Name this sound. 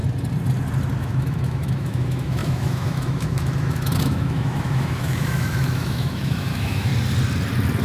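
motorcycle engine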